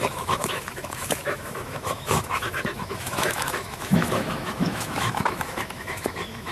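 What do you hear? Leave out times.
A Welsh corgi panting and whimpering while walking on a leash, with scattered scuffs and clicks of steps on grass and dirt.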